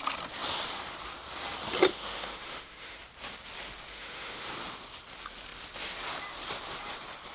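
Rustling and crunching of a plastic sack and wood-chip mulch being handled and spread, with footsteps on grass. One sharp snap or knock a little over one and a half seconds in.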